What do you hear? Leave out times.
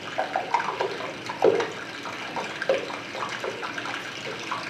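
Hydrophone recording of floating glacier ice melting underwater: a steady fizzing hiss crowded with short crackles and pops, the air trapped in the ice being released as it melts.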